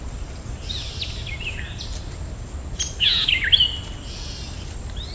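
Birds chirping in short, quick calls, loudest about three seconds in, over a faint steady outdoor background with a thin high tone.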